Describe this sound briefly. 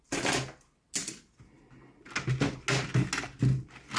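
Dell Latitude E7440 laptop being taken apart by hand, its keyboard pried out and lifted off: irregular plastic clicks, snaps and knocks.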